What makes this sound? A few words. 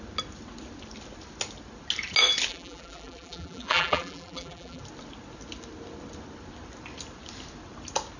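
dough mixing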